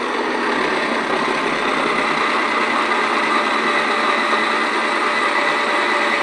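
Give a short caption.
Yonanas frozen treat maker running steadily, its motor whirring as frozen banana is pushed down the chute and ground by the spinning blade into soft-serve.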